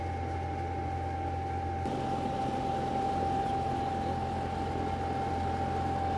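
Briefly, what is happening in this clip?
Steady machine hum with a constant high whine over a low drone, from the greenhouse's climate-control equipment running.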